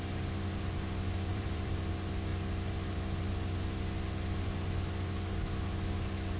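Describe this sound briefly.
Steady low mechanical hum of a running machine, holding several fixed tones, with no change in pitch or level.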